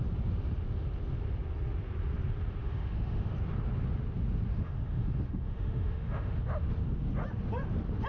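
Wind rushing over the microphone on a fast bicycle descent, with dogs barking several times from about six seconds in.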